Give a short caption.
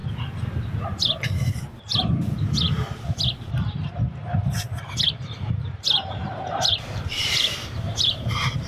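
Outdoor park ambience: birds chirping repeatedly over a steady low rumble.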